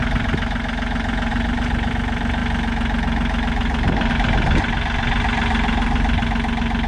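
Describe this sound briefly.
John Deere compact utility tractor's diesel engine running steadily at low revs while it drives and works its front loader, carrying a dumpster.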